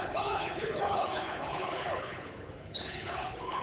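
Several people shouting and calling out at once in an echoing gym hall, with occasional thuds; the voices ease briefly a little before three seconds in, then pick up again.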